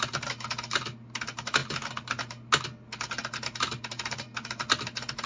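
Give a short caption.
Fast continuous typing on an F77 Model F keyboard: a rapid stream of buckling-spring key presses, broken by a few brief pauses.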